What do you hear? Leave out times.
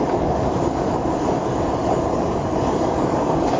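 R32 subway car running at speed through a tunnel, heard from inside the car at the front window: a steady, unbroken noise of wheels on rails and motors.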